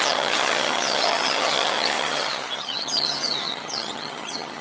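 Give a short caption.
Wild turkey poults peeping: many short, high-pitched chirps scattered throughout, over a steady outdoor background hiss.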